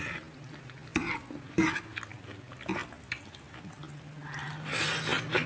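Spicy instant noodles being chewed and slurped close to the microphone, with a few sharp mouth or cutlery clicks and a longer hissy slurp about four and a half seconds in.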